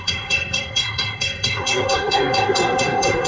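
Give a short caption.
Grade crossing warning bell ringing in rapid, even strokes while the crossing gates lower.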